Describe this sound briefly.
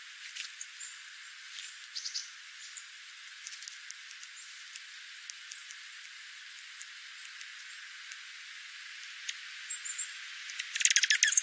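Dark-eyed juncos feeding on scattered birdseed: faint scattered ticks and a few brief high chips.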